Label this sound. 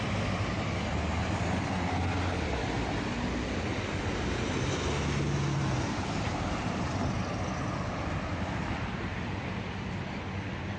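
car traffic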